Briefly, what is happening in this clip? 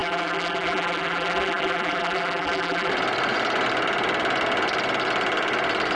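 Steady mechanical whirr and chatter of a film projector running, unchanged throughout, as heard when silent Super 8 cine film is transferred.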